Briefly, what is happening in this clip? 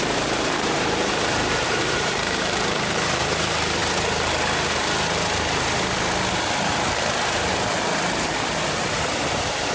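Emergency helicopter's rotor and turbine engine running steadily and loudly as it hovers low and descends to land, with a thin steady high whine above the rotor noise.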